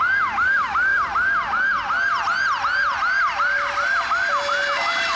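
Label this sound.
siren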